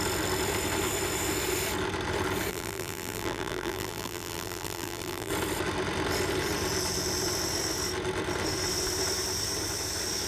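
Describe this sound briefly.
Power tool sanding rusty sheet steel: a steady motor hum under a rasping scrape, with a high hiss that comes and goes as the abrasive is pressed on and lifted off the metal.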